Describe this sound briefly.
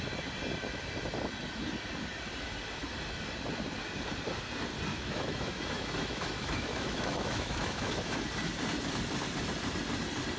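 Freight train coal cars rolling past close by, steel wheels running on the rails in a continuous rumble.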